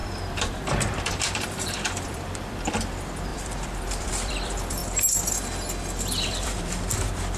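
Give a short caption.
Keys jangling and clicking in a front-door lock as it is unlocked: scattered small metallic clinks and clicks.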